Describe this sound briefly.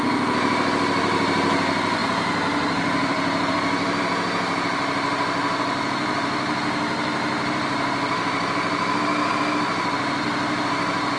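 Honda CTX700 DCT's 670 cc parallel-twin engine idling steadily through an aftermarket exhaust.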